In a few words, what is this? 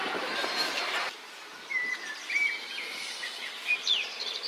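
train, birds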